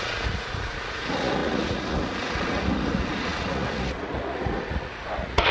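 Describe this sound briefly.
Military engine and firing noise from a run of short clips: aircraft and vehicle engines, with artillery fire. The sound changes abruptly several times.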